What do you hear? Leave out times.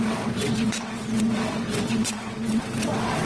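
Automatic doypack pouch packing machine running.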